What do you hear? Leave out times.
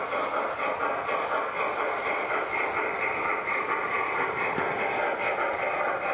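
MTH RailKing Gauge 1 Big Boy model steam locomotive running on curved layout track: a steady clatter and rumble of its wheels and drive on the rails.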